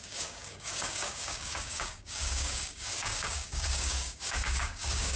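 Small paint roller rolling paint onto a wooden door, a faint rubbing swish repeated in quick back-and-forth strokes.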